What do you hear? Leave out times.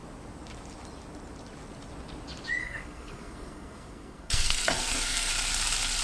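Sliced onions sizzling in oil in a pot, stirred with a wooden spatula, with occasional taps of the spatula against the pot.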